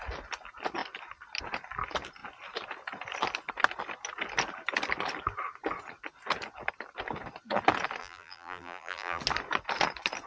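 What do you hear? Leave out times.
Footsteps on a loose rocky trail: a dense run of irregular crunches and clicks of stones shifting and knocking underfoot.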